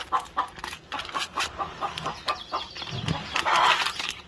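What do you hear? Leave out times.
Chickens clucking.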